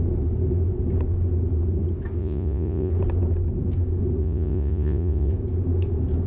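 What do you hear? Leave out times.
Steady low rumble of wind buffeting a small action camera's microphone.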